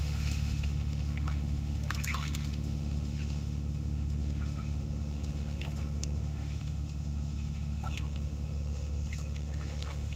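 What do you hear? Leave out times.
Small ripples lapping and trickling at a muddy lake shore in faint, scattered splashes, over a steady low hum.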